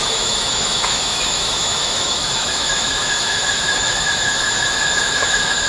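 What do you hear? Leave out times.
Forest ambience.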